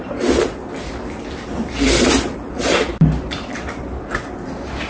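Eating sounds: a handful of short, separate wet noises of chewing and slurping food, the longest about one and a half seconds in.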